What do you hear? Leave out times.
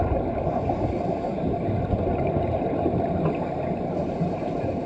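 Underwater bubbling from a scuba diver exhaling gently with the regulator out of his mouth, a steady rush of rising bubbles.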